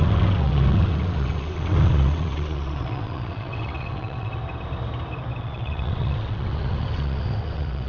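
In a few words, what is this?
tank engine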